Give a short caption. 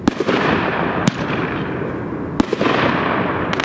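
Megabanger 'Ride It Out' 12-shot firework cake firing shot after shot.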